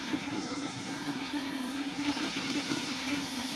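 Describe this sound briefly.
Steady whir of an electric blower with a rushing-air hiss.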